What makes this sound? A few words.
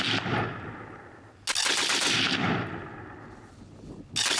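machine gun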